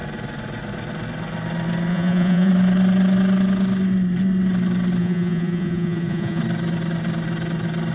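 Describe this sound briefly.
Radical SR3's engine running hard around a racetrack, its pitch climbing and falling as the car speeds up and slows.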